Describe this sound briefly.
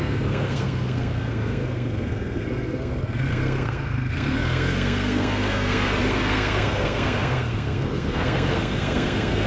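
Polaris ATV engine running hard along a dirt trail, its note dropping and climbing back several times as the rider eases off and gets back on the throttle, over a steady rush of wind and trail noise.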